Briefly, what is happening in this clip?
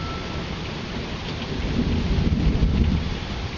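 Steady rain falling during a thunderstorm.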